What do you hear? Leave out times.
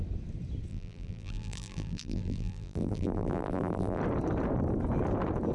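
Wind buffeting the microphone, with water sloshing and splashing as handfuls of clams are swished and rinsed in shallow sea water.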